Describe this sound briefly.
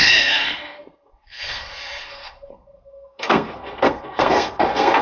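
Handling noise from a plastic Cuisinart drip coffee maker being carried and moved about.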